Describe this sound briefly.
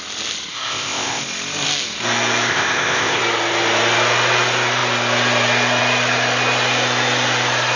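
A GX35-type four-stroke brush cutter engine running while trimming grass, its pitch wavering.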